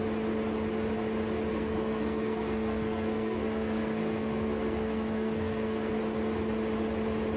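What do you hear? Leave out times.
Dunel GW1000 glow wire test apparatus running with its hood fan: a steady electrical hum with two clear tones an octave apart, over an even airy fan noise.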